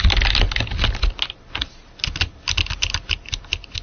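Computer keyboard being typed on: faint, quick, irregular clicking.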